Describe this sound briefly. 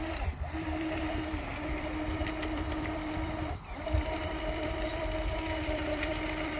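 Steady electric motor and gearbox whine of a radio-controlled crawler bulldozer, under load as it drags a mud-stuck toy dump truck on a chain.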